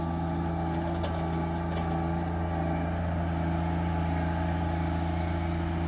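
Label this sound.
tractor engine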